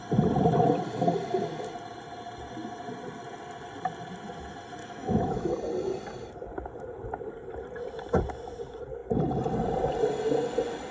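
Scuba regulator exhaust bubbles heard underwater: three rushing exhalations, about four to five seconds apart, over a steady underwater background.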